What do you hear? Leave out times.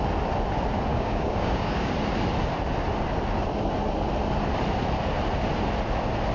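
Honda CB600F Hornet motorcycle cruising at motorway speed, about 130 km/h: heavy wind noise on the microphone over a steady engine and tyre drone, with no change in pace.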